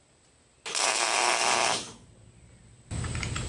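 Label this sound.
welder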